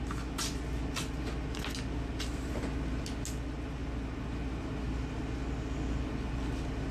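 Steady low electrical hum with a series of light clicks and taps in the first half, as small testing items are handled at a table.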